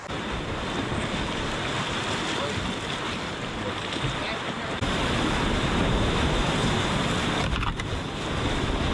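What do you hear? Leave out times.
Whitewater rapids rushing steadily, heard close up from a kayak in the current.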